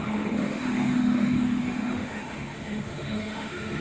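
Steady low background hum with no distinct event.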